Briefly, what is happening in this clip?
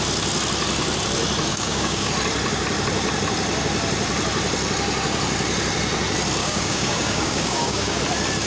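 Dense, steady din of a crowded food stall: many voices talking at once over a constant engine-like hum.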